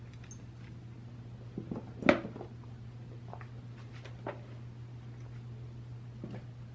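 A cat pouncing on and batting a toy mouse on a fishing line across carpet: scattered soft knocks and scuffs, the loudest a sharp knock a little under two and a half seconds in, over a steady low hum.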